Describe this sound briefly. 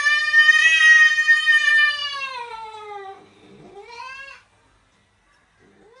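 A cat yowling in three drawn-out meows.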